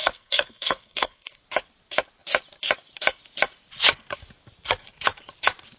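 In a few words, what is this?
chopping and frying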